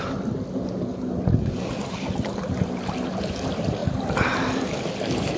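Wind buffeting the microphone over water noise, with a faint steady low hum underneath.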